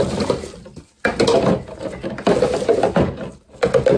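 Plastic containers being pushed by hand into a bin of soapy water: splashing and sloshing, with hollow knocks of plastic against plastic, in several short bursts.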